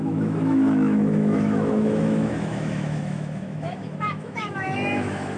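A motor vehicle's engine passing close by, loudest about a second or two in and fading over the next few seconds.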